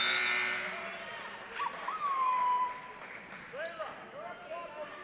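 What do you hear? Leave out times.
Indoor basketball game sounds echoing in a gymnasium.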